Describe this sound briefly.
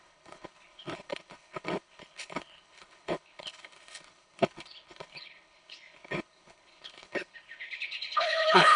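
Birds chirping here and there, faint and sporadic.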